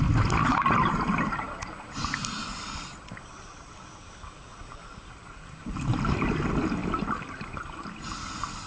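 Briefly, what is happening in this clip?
Scuba diver's open-circuit regulator breathing, heard underwater.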